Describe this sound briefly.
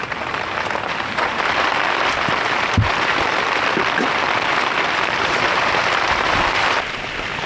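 Rain pattering steadily on the hot tent's fabric.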